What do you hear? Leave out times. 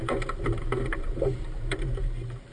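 Motorboat engine idling steadily at the dock, with occasional knocks and clicks of lines and fittings.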